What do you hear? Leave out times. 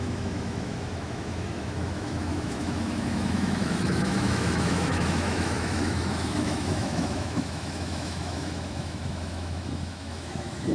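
Regional multiple unit MD 060 moving off along the platform: a steady low motor hum with rail noise that eases a little as it goes.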